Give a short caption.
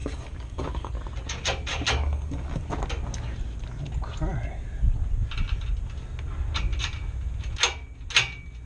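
Metal clicks and clacks from a mortise gate lock being worked: lever handle and key turned, latch and bolt snapping in and out, and the steel gate knocking against its frame.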